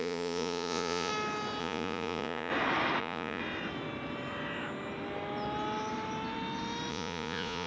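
Radio-controlled twin-jet model airplane flying overhead: a steady whine from its jet units, loudest at the start and sliding down in pitch as it passes, then rising again in pitch later as it comes back around.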